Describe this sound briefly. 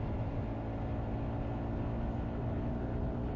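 Honda Monkey's 124 cc single-cylinder engine running at cruising speed, with wind rushing past.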